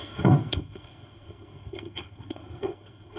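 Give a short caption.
Scattered knocks and light clicks of a metal padlock being handled and set down on a wooden tray, with quieter scraping between them.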